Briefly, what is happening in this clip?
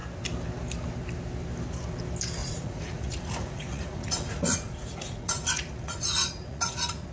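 A metal spoon clinking and scraping against a stainless steel bowl in short, irregular strikes while rice is scooped from the tilted bowl. A steady low hum runs underneath.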